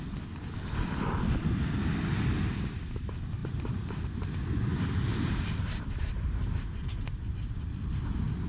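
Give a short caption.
Wind buffeting the camera microphone over waves breaking on the shore, a steady low rumble with a few light clicks.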